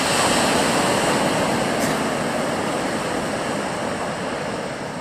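Sea waves washing on a rocky shore: a steady rushing noise that swells near the start and then slowly fades.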